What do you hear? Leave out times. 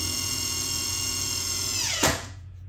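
Ryobi cordless drill boring a pilot hole into a pine board.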